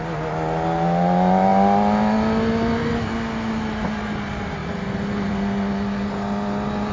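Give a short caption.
Yamaha R6's 600cc inline-four with an Akrapovic exhaust under way. Revs climb.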